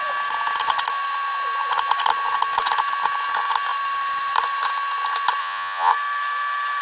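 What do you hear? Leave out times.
Masking tape being picked and peeled off painted metal pump parts with a craft-knife blade.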